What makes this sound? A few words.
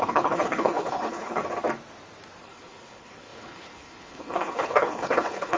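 hookah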